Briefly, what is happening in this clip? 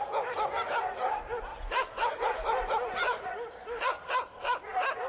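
A group of dogs barking together.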